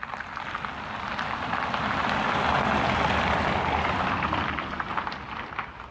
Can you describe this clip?
Sound effects > Vehicles
electric vehicle driving by
ev, electricvehicle, driving